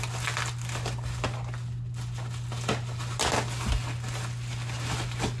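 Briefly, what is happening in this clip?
Plastic and bubble wrap crinkling and rustling as hands pull it open and handle it, with a few sharper snaps now and then.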